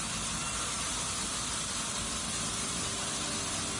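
Band sawmill machinery running steadily without cutting: an even hiss with a faint hum beneath.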